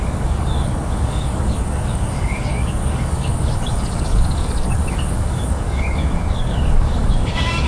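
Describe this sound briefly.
Rural outdoor ambience: a steady low rumble like wind, with many short high chirps throughout.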